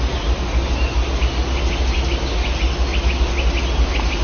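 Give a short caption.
Outdoor ambience.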